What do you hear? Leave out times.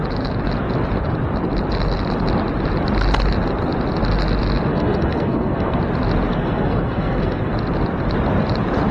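Bicycle rolling over city pavement: steady tyre and road rumble.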